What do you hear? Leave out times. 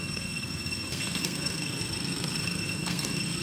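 Steady background drone: a constant high-pitched whine over a low hum.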